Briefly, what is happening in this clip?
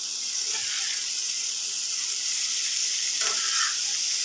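Onion flower stalks, eggplant and potato sizzling in hot mustard oil in a frying pan: a steady hiss, with a spatula scraping and knocking against the pan now and then as the vegetables are turned.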